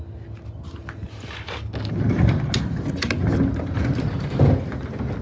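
Garage door opener starting up and the sectional garage door beginning to rise: mechanical rattling with sharp clicks, then a heavy thump about four and a half seconds in.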